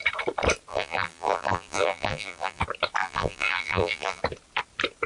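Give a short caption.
Close-miked gulping as a person drinks from a glass.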